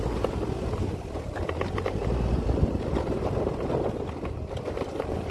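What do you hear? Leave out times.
Steady noise of a vehicle on the move along a road.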